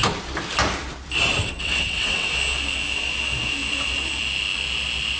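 A cordless power tool's motor whining steadily from about a second in, after a few sharp knocks and clicks of metal parts, as fasteners under the truck are driven while the transmission is being dropped.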